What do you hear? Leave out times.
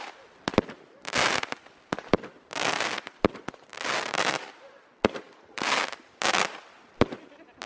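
Consumer multi-shot firework cake firing shot after shot.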